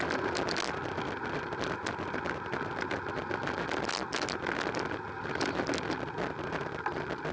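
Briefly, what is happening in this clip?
Road traffic on a busy city street, cars and vans driving past, as heard from a bicycle riding alongside. Many short sharp knocks and clicks cut through it.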